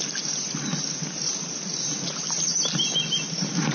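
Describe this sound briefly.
Rubber-booted footsteps sloshing through shallow water.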